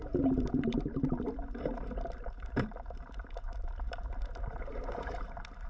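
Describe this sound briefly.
Underwater sound picked up by a camera in its waterproof housing on a night dive over a coral reef: a steady low rumble of moving water with scattered sharp clicks and a few louder knocks.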